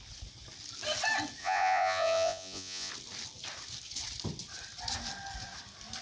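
A rooster crowing once, about half a second in, the call rising and then falling away after about a second and a half. A fainter drawn-out call follows near the end.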